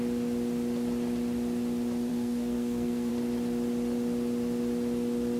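A steady, unchanging hum made up of a few constant tones.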